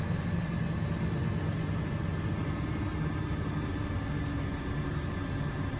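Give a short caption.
Light aircraft engines running steadily, heard from inside the cockpit: a loud low drone with a steady high whine alongside it.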